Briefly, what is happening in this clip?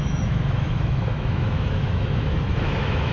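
Steady noise of dense rush-hour street traffic, mostly motorbikes, with a constant deep rumble of engines and tyres.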